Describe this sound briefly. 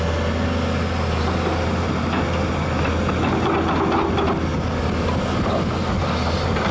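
Volvo EC210B excavator's diesel engine running steadily under load as its bucket and thumb shove and grab a pile of brush, with a hydraulic whine that comes and goes and branches cracking and snapping throughout.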